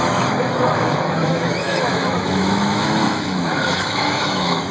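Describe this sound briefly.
Figure-8 race cars' engines revving as several cars race past, their pitch rising and falling as they go by, over a steady din.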